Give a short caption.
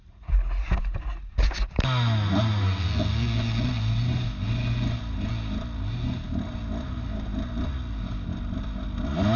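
Low rumbling wind buffets and knocks on the microphone.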